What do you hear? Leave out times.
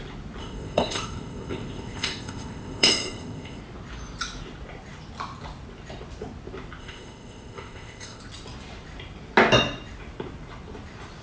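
Knife and fork clinking and scraping on a plate, in scattered light clicks.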